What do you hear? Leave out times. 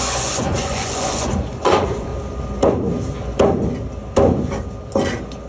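A steady hiss.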